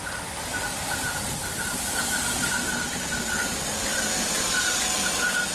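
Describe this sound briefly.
Electric multiple-unit train pulling away from the platform.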